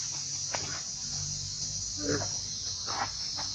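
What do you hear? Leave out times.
Steady high-pitched drone of an insect chorus, with scattered short faint chirps and clicks over it.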